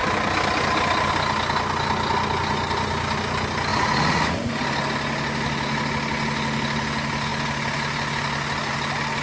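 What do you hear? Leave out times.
Air-cooled twin-turbo V8 engine of a gritter lorry idling steadily.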